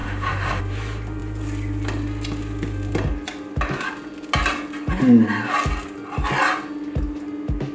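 Metal spatula scraping and knocking against a nonstick frying pan as an egg-dipped sandwich is turned over, with a faint sizzle of it frying.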